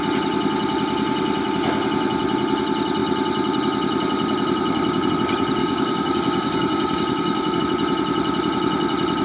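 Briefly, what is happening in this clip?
Parked JR Kyushu 415 series electric train humming during early-morning start-up, its onboard machinery giving a steady hum with high whining tones.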